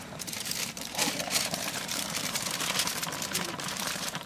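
Food sizzling in a hot pan over the campfire: a steady hiss full of small crackles.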